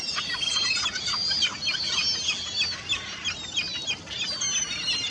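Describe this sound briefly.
A flock of young herring gulls calling: many high squealing cries overlap without a break. Splashes come in among them as the gulls dip their heads under for minnows and flap on the water.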